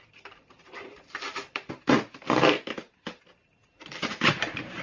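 Cardboard book mailer being torn open along its tear strip: a run of ripping and crinkling cardboard sounds, a short pause a little after three seconds, then more tearing.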